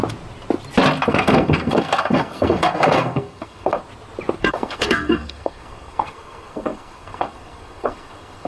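Footsteps and clattering knocks, dense at first and thinning to single taps, with a brief ringing metallic clink about five seconds in.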